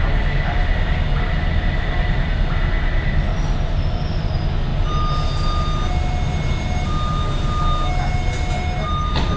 Banqiao Station, Banqiao District, New Taipei City - In MRT station platform
In MRT station platform